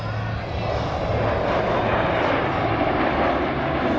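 Formation of US Air Force Thunderbirds F-16 fighter jets flying past, their jet engine noise swelling into a steady rush about a second in.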